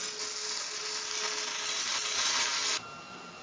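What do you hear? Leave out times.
Wire-feed (MIG) welding arc sizzling steadily as seams on a steel-plate smoker firebox are welded.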